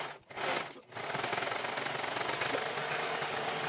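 Brother 1034DX overlock serger stitching: two short bursts in the first second, then a steady rapid run of stitching until it cuts off at the end.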